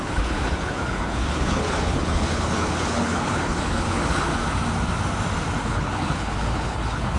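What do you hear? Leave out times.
Steady traffic and airport rumble.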